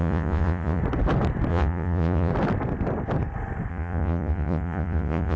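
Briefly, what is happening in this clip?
Wind buffeting the microphone of a moving motorcycle, a loud rumbling, crackling rush with road and engine noise underneath.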